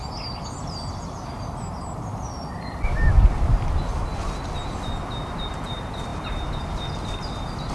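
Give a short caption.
Small birds singing, with many short high chirps and trills.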